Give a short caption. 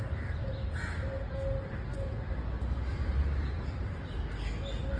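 Crows cawing again and again in short calls, over a low steady background rumble.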